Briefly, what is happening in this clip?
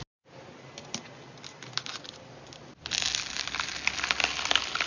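Hands squeezing and pulling apart thick pink slime with crunchy yellow bits, making irregular bursts of crackling and crinkling. After a short silent gap, a hand presses bead-filled slime in a plastic tub, with denser crackling.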